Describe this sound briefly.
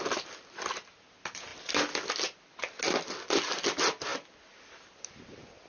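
A knife slitting clear packing tape on a cardboard box.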